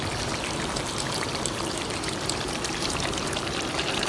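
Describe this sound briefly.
Chicken masala sizzling steadily in a cooking pot over low heat, a continuous hiss with faint crackles, as fried potato sticks sit on top of it.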